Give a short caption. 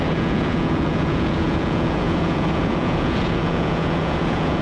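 Honda CG 125 motorcycle engines running at full throttle in a drag race, with wind noise over the microphone.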